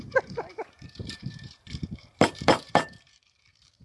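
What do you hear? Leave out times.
A metal cocktail shaker clinks and knocks a few times, in a short cluster, as its tins are worked on to break the vacuum seal that has stuck them together. Voices are heard around it.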